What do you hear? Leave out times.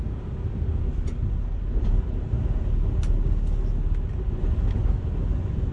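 Mercedes-Benz Actros truck's diesel engine running steadily while driving on a snow-packed street, heard from inside the cab as a low rumble.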